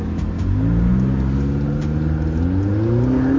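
Car engine heard from inside the cabin, accelerating: its pitch starts rising about half a second in and keeps climbing, then drops back near the end as the driver eases off.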